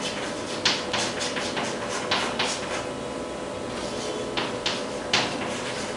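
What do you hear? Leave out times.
Chalk writing on a chalkboard.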